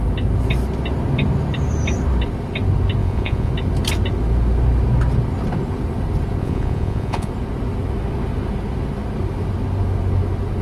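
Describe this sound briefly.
Engine and road rumble heard from inside a slowly moving truck cab.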